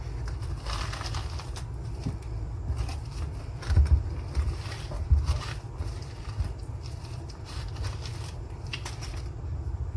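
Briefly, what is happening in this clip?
Fingers scraping and tearing the seeds and stringy pulp out of a halved spaghetti squash, in short irregular wet rips and scrapes. The squash is an older one, so the guts peel out easily.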